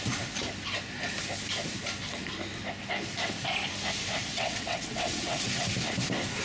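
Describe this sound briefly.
A puppy panting fast during rough play, with many short clicks and scrabbles of claws on a wooden floor.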